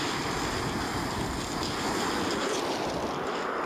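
Rough sea breaking and washing up a shingle beach, with strong wind rumbling on the microphone, a steady loud roar throughout.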